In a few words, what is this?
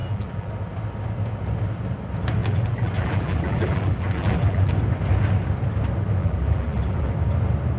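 bus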